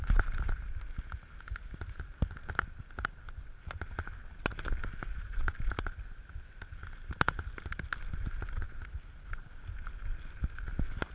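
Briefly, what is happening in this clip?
Mountain bike riding fast down a dirt trail: tyre rumble on the dirt and wind buffeting the microphone.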